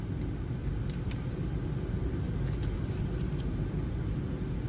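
Car driving slowly, heard from inside the cabin: a steady low rumble of engine and road noise, with a few faint ticks.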